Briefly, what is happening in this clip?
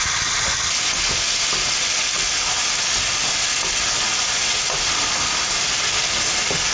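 Food sizzling steadily in a hot frying pan, with a few faint clicks.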